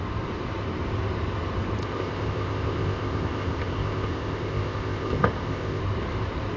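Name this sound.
utensil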